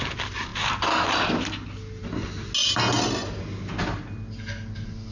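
A chef's knife cutting down through a chocolate-glazed muffin onto a wooden cutting board, with crackly scraping in the first second and a half. About three seconds in comes a sharp metallic clatter, the loudest sound, as the knife is set down.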